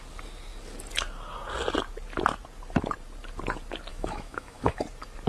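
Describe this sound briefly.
A person drinking from a glass, close to the microphone.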